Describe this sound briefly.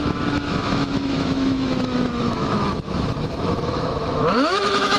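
Yamaha XJ motorcycle's inline-four engine under way.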